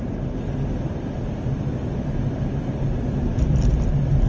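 Steady rumble of a vehicle driving, engine and road noise heard from inside the cabin, with a few faint clicks near the end.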